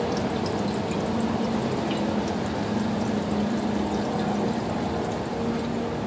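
Diesel fuel pouring from a glass jar through a plastic funnel into a camp stove's fuel tank, a steady trickle, over a steady low hum.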